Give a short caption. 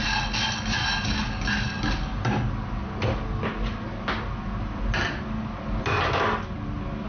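Frying pan and metal kitchenware clanking and clattering, with a string of separate sharp knocks, as a stovetop coffee roast is brought to an end.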